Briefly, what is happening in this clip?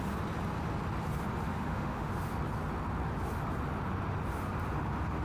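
Steady low vehicle rumble.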